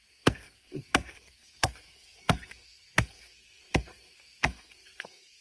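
Machete blade chopping repeatedly into the earth around a sweet bamboo shoot to dig it out: about nine sharp strikes, roughly one and a half a second.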